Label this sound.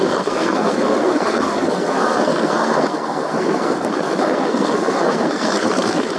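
airplane engine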